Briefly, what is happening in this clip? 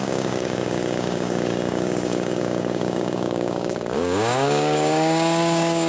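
Echo PAS-266 powerhead's small two-stroke engine driving the Pro Paddle power broom.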